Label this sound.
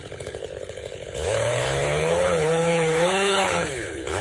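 chainsaw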